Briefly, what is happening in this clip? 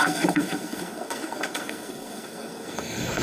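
Brake master cylinder and its plastic reservoir handled on a wooden workbench: scattered clicks and light knocks as the parts are pressed together.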